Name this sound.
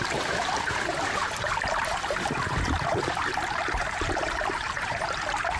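stream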